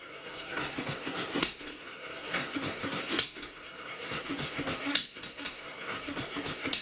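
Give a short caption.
Homemade double-expansion engine built from a two-cylinder air compressor, running with rapid clattering strokes while its flywheel spins.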